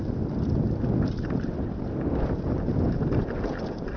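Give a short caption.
Mountain bike riding fast down a rough dirt singletrack: steady wind noise on the microphone and tyre rumble, with frequent quick clatters and knocks as the bike runs over bumps.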